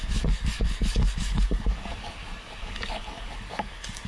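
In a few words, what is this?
pruning saw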